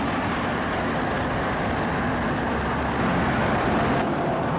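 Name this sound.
metro train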